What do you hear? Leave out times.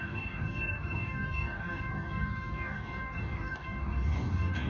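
Intermodal freight cars carrying truck trailers rolling past on steel wheels, a steady rumble of wheels on rail.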